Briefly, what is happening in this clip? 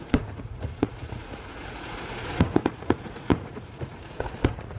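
Aerial fireworks shells bursting overhead: an irregular string of sharp booms, dozens in all, some in quick clusters.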